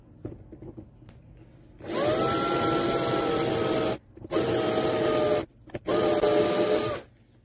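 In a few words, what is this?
drill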